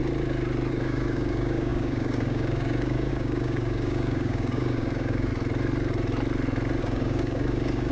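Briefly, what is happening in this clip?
Motorcycle engine running at a steady pitch at low speed, the bike being ridden up a rocky trail.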